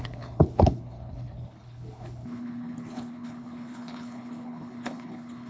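A few knocks as the phone is moved and set down, then hot water pouring from a saucepan of boiled potatoes into a stainless steel sink, a steady hiss of running water.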